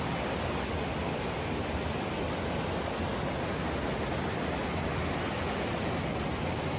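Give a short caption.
Rushing water of a river waterfall and rapids, a steady, even noise.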